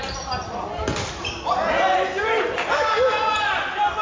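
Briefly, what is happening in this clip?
Floorball play in a sports hall: repeated sharp clacks of sticks and the plastic ball on the court, mixed with players' shouts.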